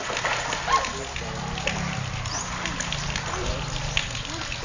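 Swimmers splashing and sloshing in shallow river water, with faint voices in the background.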